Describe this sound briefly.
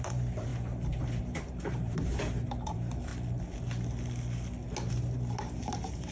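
A wooden stir stick scraping and tapping against a plastic mixing cup as thick epoxy resin is scraped out into silicone putty molds, giving scattered light clicks.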